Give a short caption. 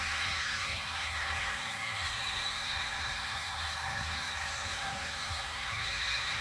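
Cordless electric hair clipper running with a steady buzz, its blade cutting beard hair as it is drawn over the chin and jaw.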